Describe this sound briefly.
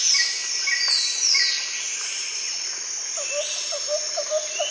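Rainforest ambience: many birds calling over a steady chirring of insects.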